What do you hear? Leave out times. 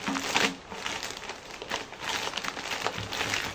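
Plastic courier mailer bag being handled and pulled open by hand: an irregular run of crinkling and crackling plastic.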